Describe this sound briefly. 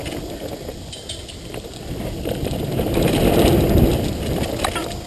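Mountain bike riding down a rough, rocky dirt trail: tyres rolling over dirt and stones and the bike rattling, under a low rumble of wind on the microphone that swells several times as speed picks up.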